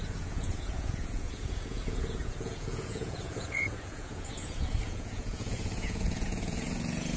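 Wind rumbling on the microphone, with a few faint bird chirps and a distant motorcycle engine growing louder in the second half.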